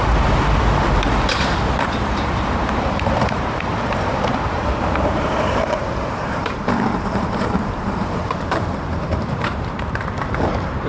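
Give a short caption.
Skateboard wheels rolling on concrete, with sharp clacks of the board scattered through, over steady city traffic noise.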